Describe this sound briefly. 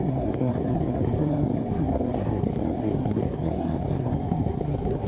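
Dirt bike engine running continuously under race throttle, its pitch rising and falling as the throttle opens and closes.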